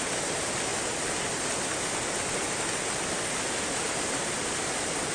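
Waterfall cascading over rocky boulders: a steady, loud rush of white water with no change.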